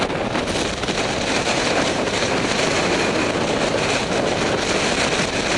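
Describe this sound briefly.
Mountain bike riding down a loose rocky trail: steady wind noise on the microphone over the crunch of tyres on gravel and the rattle and knock of the bike over stones.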